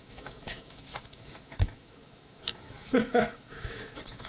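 Trading cards and clear plastic card sleeves being handled: soft rustles and light clicks, with a louder tap about two seconds in.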